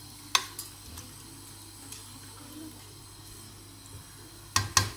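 Rice and stock simmering in an aluminium pot while a wooden spoon stirs it, over a steady low hum. There is a sharp knock about half a second in, and two loud knocks close together near the end as the wooden spoon strikes the pot.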